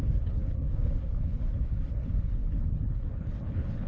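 A vehicle driving, heard from inside the cab: a steady low rumble of engine and tyre noise on the road.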